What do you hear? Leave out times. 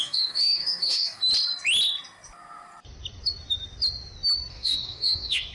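Malaysian pied fantail nestlings giving shrill begging chirps as the parent feeds them at the nest. The chirps come in loud bouts of quick downward-sweeping notes, separated by short pauses.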